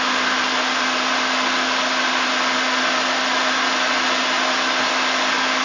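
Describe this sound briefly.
Hot-air rework gun blowing steadily.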